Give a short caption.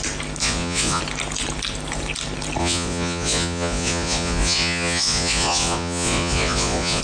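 Close-up eating sounds of people wolfing down masala-coated hard-boiled eggs: wet chewing, biting and mouth smacks in a run of short, soft clicks.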